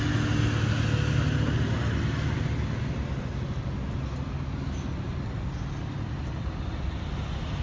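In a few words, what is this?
vehicle engine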